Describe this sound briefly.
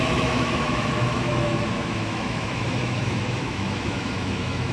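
Sydney Trains double-deck electric train moving along the platform close by: a steady rumble of wheels on rails with a steady hum.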